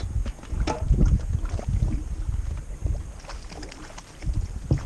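Wind rumbling on the microphone and water lapping on choppy open water, with scattered light clicks and knocks.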